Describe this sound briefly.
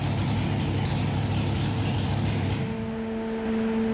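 Methanol-injected, naturally aspirated ex-NASCAR SB2.2 321 ci small-block V8 in a C/Dragster running hard at steady high revs on a chassis dyno.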